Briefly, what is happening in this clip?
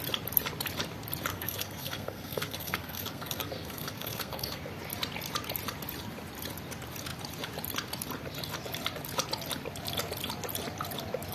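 A dog lapping water from a stainless steel bowl: a steady run of quick, wet laps and small splashes.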